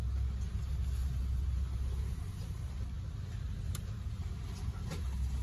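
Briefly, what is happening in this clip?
Steady low rumble heard aboard a boat under way on choppy water, from its engine and the wind.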